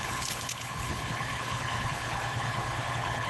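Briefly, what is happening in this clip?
Diesel locomotive engine running with a steady low drone, growing gradually louder as it approaches.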